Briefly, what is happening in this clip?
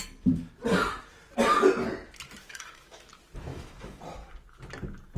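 Several short throat and mouth sounds from a person eating, cough-like, with quiet gaps between them.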